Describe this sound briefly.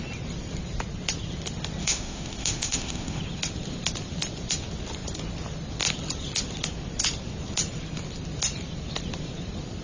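Irregular sharp clicks and snaps, about twenty of them spread unevenly, over a faint steady background hiss.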